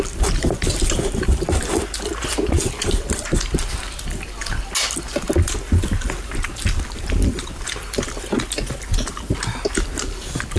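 Close-miked wet eating sounds: people chewing curried fish head and rice with lip smacks, and fingers mixing rice on steel plates. One sharper click stands out about five seconds in.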